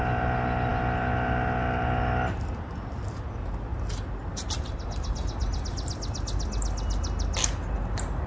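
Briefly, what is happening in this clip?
The truck's on-board air-bag compressor runs with a faint steady hum, filling the rear air bags toward 50 psi to level the loaded truck.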